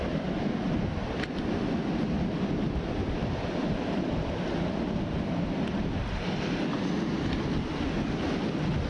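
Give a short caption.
Sea washing and lapping over a rocky shoreline, with surf breaking farther out, under heavy wind buffeting on the microphone that makes a steady loud rumble.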